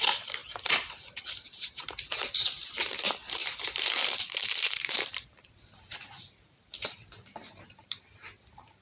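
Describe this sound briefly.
Clear plastic wrapping crinkling and tearing as a stress ball is unwrapped from its packaging.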